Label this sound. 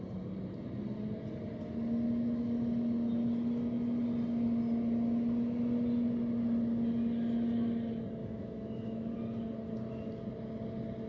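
engine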